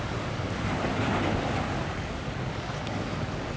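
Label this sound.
ocean waves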